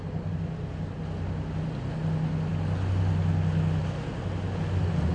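A fishing boat's engine running with a steady low hum, over the wash of water and some wind.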